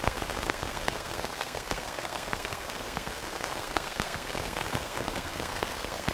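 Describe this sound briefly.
Steady rain falling, a dense patter of drops hitting a surface.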